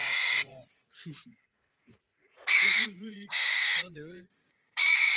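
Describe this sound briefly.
A hedgehog hissing defensively while being handled.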